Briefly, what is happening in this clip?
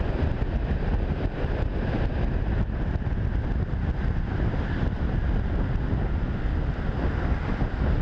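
Loud, steady wind rushing over a body-mounted action camera's microphone as the airstream buffets it during a fast speedflying descent on a small wing.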